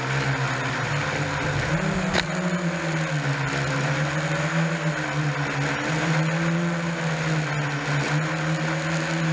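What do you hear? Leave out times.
Small U-807 quadcopter's motors and propellers buzzing, heard close up through its on-board 808 camera.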